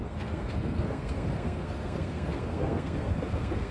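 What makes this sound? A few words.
tractor engine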